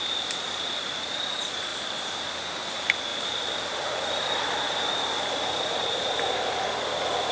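Crickets trilling in one steady, unbroken high chorus. A single sharp click sounds about two and a half seconds in, and a low background rumble swells a little about halfway through.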